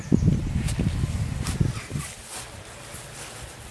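Low rumbling handling noise from a handheld camera being moved, with a few soft knocks, dying down after about two seconds to a faint steady rumble.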